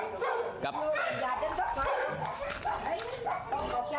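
People talking, with an animal calling among the voices.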